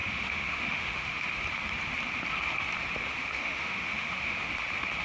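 Steady rain falling, with scattered faint ticks of drops and a constant high-pitched hum underneath.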